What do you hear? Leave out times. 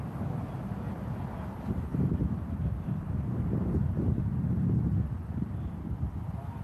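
Outdoor roadside ambience: a steady low rumble of wind on the microphone and passing street traffic.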